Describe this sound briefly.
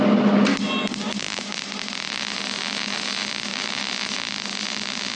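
Hobart Handler 140 MIG welder running a bead with 0.035 wire on thin 20-gauge sheet steel.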